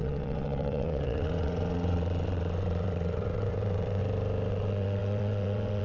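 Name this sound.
outboard motor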